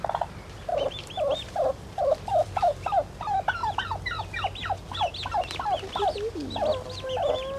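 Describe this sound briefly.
Turkey hen and her poult calling.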